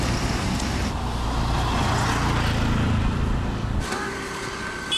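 Street traffic: a motor vehicle passes close by, its engine and tyre noise swelling to a peak about two and a half seconds in and then fading. A short high beep comes near the end.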